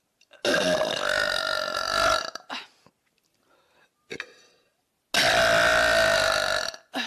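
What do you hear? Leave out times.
A woman burping.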